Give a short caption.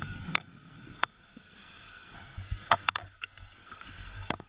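Scuba diver's exhaled bubbles heard underwater.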